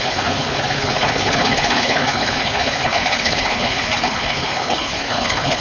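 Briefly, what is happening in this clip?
Cordless impact wrench hammering steadily and without a break, a dense mechanical rattle.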